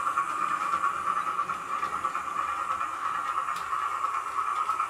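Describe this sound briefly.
OO gauge model trains running on the layout's track.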